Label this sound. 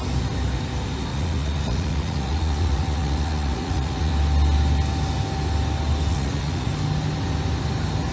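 machinery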